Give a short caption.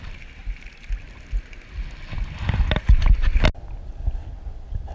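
Shallow stream water rushing, with scattered handling knocks.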